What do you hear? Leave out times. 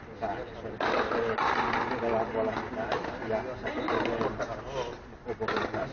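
A frontenis rally.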